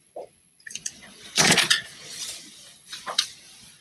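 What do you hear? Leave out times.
Felt-tip pen and hand working on notebook paper.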